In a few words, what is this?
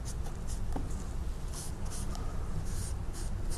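glue brush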